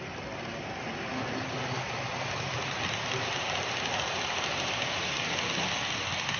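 Model freight train pulled by Delaware & Hudson GP38-2 and GP35 model diesel locomotives running past on the track: a steady rumble of wheels on rails and running motors. It grows louder as the train approaches and is loudest about two and a half to five and a half seconds in as it passes close by.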